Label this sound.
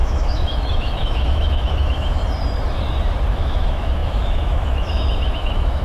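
cow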